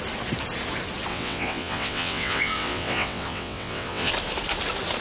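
Coati rooting through dry leaf litter on the forest floor: faint scattered rustles and crackles, with insects chirping high-pitched in quick runs of three to five pulses.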